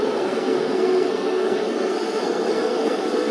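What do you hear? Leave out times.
Steady, loud hiss of static-like noise with a faint hum running through it.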